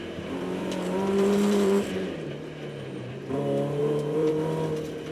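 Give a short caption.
BMW E30 318is's 1.8-litre four-cylinder engine heard from inside the cabin, accelerating and lifting off between cones.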